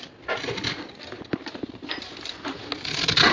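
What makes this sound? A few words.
knife cutting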